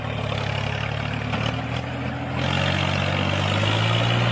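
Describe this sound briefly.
Tractor engine running steadily.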